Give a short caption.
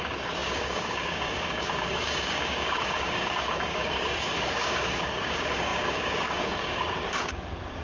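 Electric buffing machine running steadily while a metal door handle is pressed against its polishing wheel.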